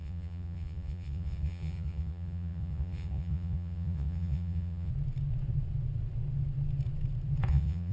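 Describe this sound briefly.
Steady low engine and road rumble heard inside a car's cabin while driving slowly, with a few scattered sharp ticks.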